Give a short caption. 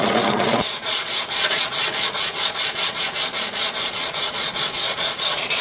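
A drill press running steadily while it drills pinholes through a high-carbon steel knife blank clamped to its handle scales.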